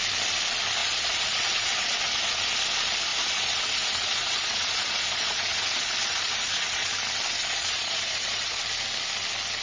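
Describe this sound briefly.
Chopped garlic and whole green chillies sizzling steadily in hot oil in an iron kadai.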